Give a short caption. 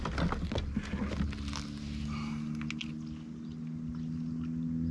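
Small clicks and knocks of fishing gear being handled by hand.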